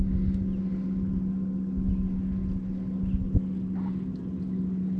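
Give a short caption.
Boat's outboard motor running steadily at low trolling speed, a constant low hum, with a few short low thumps on the microphone.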